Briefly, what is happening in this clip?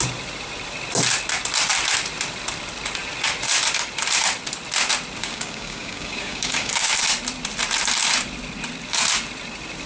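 Plastic layers of a Cutter Cube twisty puzzle being turned fast by hand in a speed solve.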